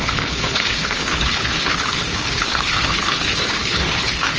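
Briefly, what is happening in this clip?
Flour-breaded blue catfish pieces deep-frying in hot corn oil in a cast-iron skillet: a steady crackling sizzle.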